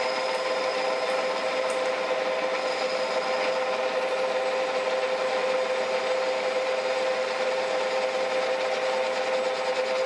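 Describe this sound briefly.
Metal-turning lathe running steadily with its workpiece spinning, a constant hum from the motor and spindle drive.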